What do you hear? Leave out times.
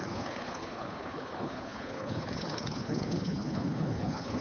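Steady rumble and noise of a moving vehicle, running evenly without a break.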